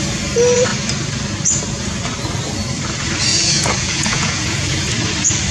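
A few brief, high-pitched squeaky chirps from small animals, spaced a second or more apart, over a steady background hiss.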